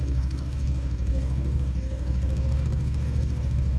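Off-road vehicle engine running steadily at a constant speed, with a deep, even throb.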